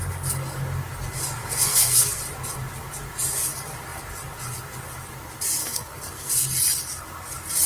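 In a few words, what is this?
jacket fabric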